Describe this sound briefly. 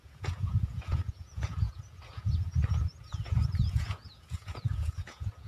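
Footsteps crunching over dry grass and lumpy soil at a walking pace, with irregular low rumbling on the phone's microphone and faint high chirps now and then.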